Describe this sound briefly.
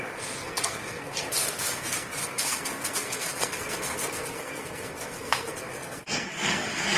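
Gas torch hissing in several loud, steady stretches while a bronze sculpture is heated for patination. Between them come quieter spells of crackling and clicking.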